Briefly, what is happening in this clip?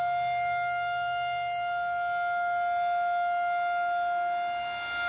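Federal Signal 2001-SRNB electromechanical outdoor warning siren sounding its steady full-alert tone at one unchanging pitch, swelling and fading slowly as the single horn rotates.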